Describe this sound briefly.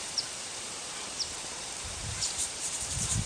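Salt shaker being shaken hard.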